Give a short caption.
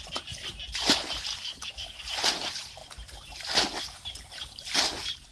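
Muddy paddy water bailed out by hand with a bucket.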